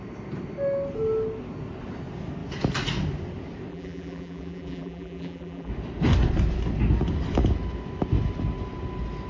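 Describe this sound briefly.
R188 subway train pulling out of a station, heard from inside the front cab.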